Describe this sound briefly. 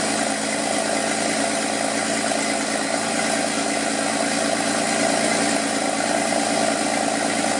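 A 2011 Porsche Cayman S's 3.4-litre flat-six, idling steadily on a cold start, heard at the twin tailpipes of its stock exhaust (no sport exhaust).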